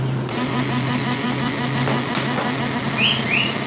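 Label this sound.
power inverter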